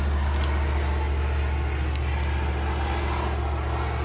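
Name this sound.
freight train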